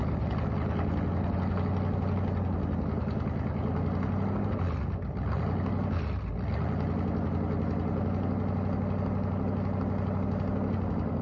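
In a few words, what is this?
truck engine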